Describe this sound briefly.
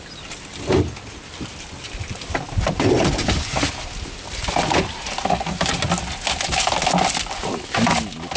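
Crabs being shaken out of a monofilament fyke net into a plastic bucket, with irregular sharp clicks and knocks as the crabs and the net's wire hoops strike the bucket, and the mesh rustling.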